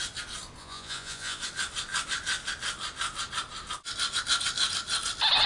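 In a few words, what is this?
toothbrush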